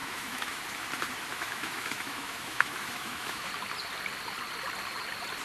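Steady rush of a nearby river running over rocks. A single sharp click sounds about two and a half seconds in, and a faint thin high tone is held for about a second and a half past the middle.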